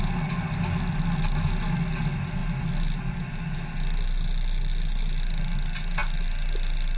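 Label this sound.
car engine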